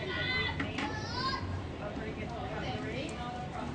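A young child's high-pitched squealing voice in the first second and a half, with a sharp click about a second in, over outdoor chatter.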